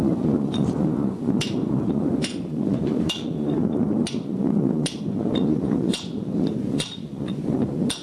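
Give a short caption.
Hammer blows in stone masonry work.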